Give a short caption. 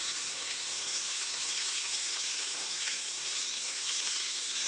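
Whole unfloured fish frying in very hot oil in a frying pan, a steady sizzle.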